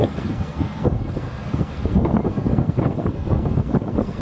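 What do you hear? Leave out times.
Wind buffeting the microphone in gusts on an open boat, over the wash of choppy sea and waves.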